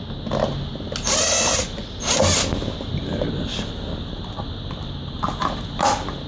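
Ryobi 18V cordless impact driver running in a short half-second burst about a second in, driving a screw to fasten a couch leg, followed a second later by a loud knock and, near the end, a sharp click.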